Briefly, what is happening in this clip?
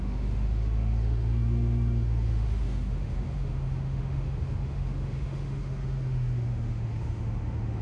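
Car engine running and road noise while driving.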